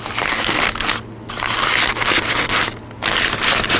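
Greasy butcher paper rustling and crinkling as it is peeled back by hand from a smoked brisket, in irregular bursts with two short pauses.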